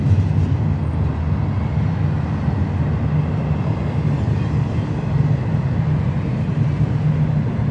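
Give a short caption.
BNSF double-stack intermodal freight train rolling past: the steady rumble and clatter of the well cars' wheels on the rails.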